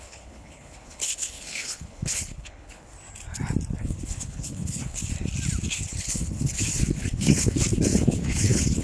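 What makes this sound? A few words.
footsteps in leaves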